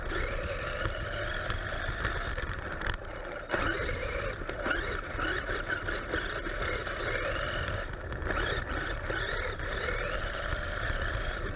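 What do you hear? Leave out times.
The 21-turn electric motor and drivetrain of a 1989 MRC Road Winner RC buggy whining, the pitch rising again and again as it accelerates, over a steady rumble of tyres on a rough road.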